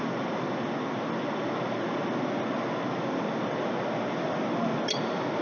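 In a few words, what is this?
lug nuts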